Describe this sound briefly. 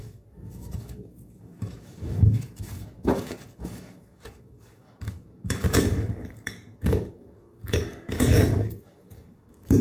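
A serrated knife and fork cutting a crisp breaded cutlet on a ceramic plate: scrapes and clinks of cutlery on china and the crackle of the breaded crust, in a string of separate bursts with short pauses.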